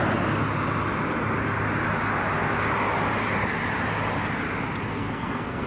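Road traffic on a multi-lane road passing close by: a steady wash of tyre and engine noise that swells slightly as cars go past.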